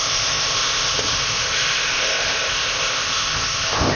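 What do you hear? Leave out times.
Cordless jigsaw cutting wood, running continuously at speed.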